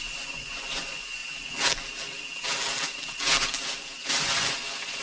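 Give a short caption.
Footsteps and rustling of people walking a jungle trail, irregular and uneven. A steady high-pitched drone runs behind them throughout.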